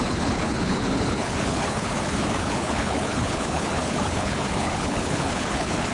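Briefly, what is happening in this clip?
Steady rushing jet noise of fighter jets in flight, an even, continuous roar of engine and airflow.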